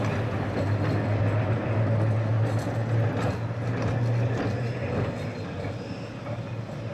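Vintage electric tram passing close by on its rails: a steady low hum with rolling wheel noise and a few clicks about two and a half seconds in, loudest early on the pass and fading as it draws away.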